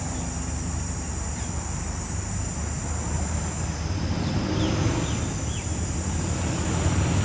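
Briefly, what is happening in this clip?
Outdoor ambience.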